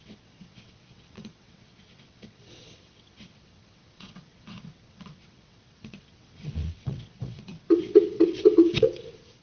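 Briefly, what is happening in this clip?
Light, scattered clicks and taps like typing on a computer keyboard, in a quiet small room.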